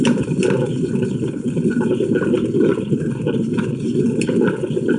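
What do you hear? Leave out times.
Plastic salad spinner spinning.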